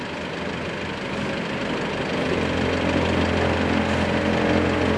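A vehicle engine idling nearby, a steady hum that grows louder about halfway through.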